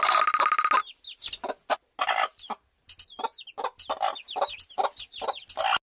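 Chicken sounds: a hen clucking in short, irregular calls mixed with chicks peeping in high, sliding cheeps, starting about a second in. Before that, a rapid pulsing buzz with a steady tone cuts off.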